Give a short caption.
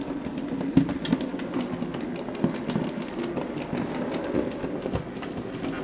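Hornby OO gauge K1 class model steam locomotive running along the track: a steady electric motor hum with frequent sharp clicks as the wheels cross rail joints and points.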